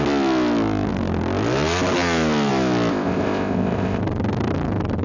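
Yamaha R15 V3's 155 cc single-cylinder engine revved twice through an Austin Racing full-system exhaust with no dB killer fitted. Each time the revs climb and fall back, the second blip about two seconds in, before the engine settles to idle.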